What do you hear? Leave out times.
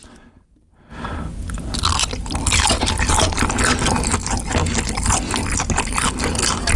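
Close-miked mouth sounds of chewing spicy cream-sauce tteokbokki and pasta noodles: wet, sticky chewing with crackles and crunches.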